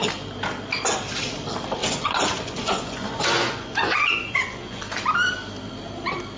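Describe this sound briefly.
Capuchin monkey giving many short high chirps and squeaks, irregularly spaced, with some sharp clicks among them.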